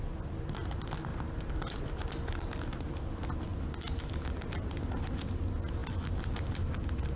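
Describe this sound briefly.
Small travel dominoes being handled and set down, a long run of light, irregular clicks and taps as the tiles knock together.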